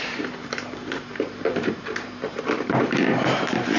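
Cardboard packaging being handled: the headphones' inner box is slid out of its printed sleeve and its lid flap opened, a run of light scrapes and taps that is busiest about three seconds in.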